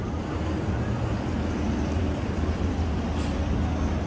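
Street traffic with the steady low hum of a bus engine running close by, over the general noise of the road.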